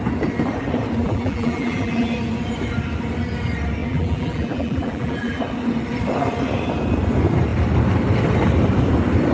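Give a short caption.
Double-stack container freight train rolling past: a steady rumble of steel wheels on the rails, with thin, wavering squeals from the wheels coming and going.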